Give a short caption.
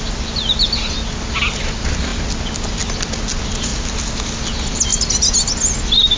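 Small songbirds chirping now and then with short high calls.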